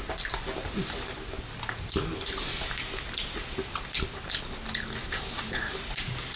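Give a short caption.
Close-miked chewing of a mouthful of chole and kulcha: a run of soft, wet mouth clicks and ticks.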